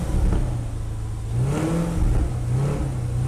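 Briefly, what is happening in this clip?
Chevrolet Corvette C8's 6.2-litre naturally aspirated V8 revved while parked, heard at its quad exhaust.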